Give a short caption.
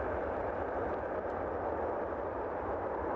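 Lufthansa Airbus A330's two jet engines during the landing roll just after touchdown.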